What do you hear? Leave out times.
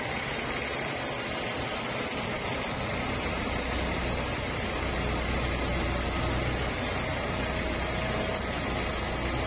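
Band sawmill running steadily, its blade sawing through a large teak log: a continuous high hiss over a low machine hum.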